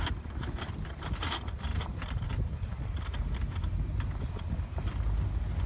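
Irregular footfalls on a dry dirt track, over a low steady rumble of wind on the microphone.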